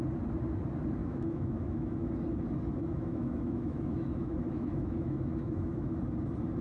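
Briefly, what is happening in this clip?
Jet airliner cabin noise in cruise: a steady low roar of engines and rushing air with an even hum, heard from inside the cabin.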